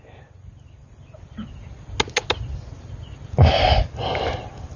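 Three quick sharp clicks, then a short heavy breath from a man straining against a big eel on his line, and a softer breath about half a second later.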